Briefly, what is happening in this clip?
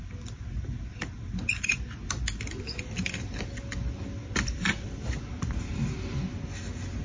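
Scattered small clicks and taps of tools and parts being handled at a workbench.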